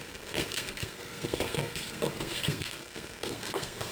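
A sheet of paper being folded and creased by hand on a table, with irregular crinkles and taps.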